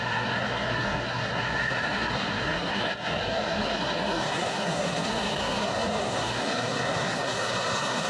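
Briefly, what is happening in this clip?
John Deere 7230R tractor's diesel engine running steadily under load, pulling a Väderstad seed drill through the soil while drilling peas.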